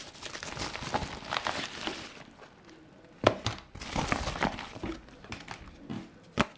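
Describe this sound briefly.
Yellow padded mailer envelope being handled and torn open, its paper crinkling and tearing in irregular bursts.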